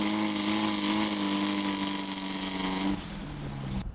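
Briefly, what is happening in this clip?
Old two-wheel-drive Toyota's engine revving hard and rising and falling in about three long pushes, as the car struggles stuck in soft sand with its rear wheels spinning.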